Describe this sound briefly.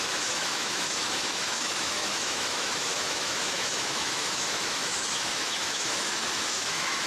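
Steady rushing of an artificial waterfall spilling into a pool, an even wash of water noise.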